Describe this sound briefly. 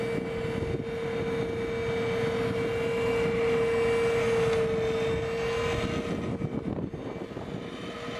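Rolmex KR520 hydraulic reach mower's flail head running and cutting dry grass, with a steady high-pitched whine over a rushing noise.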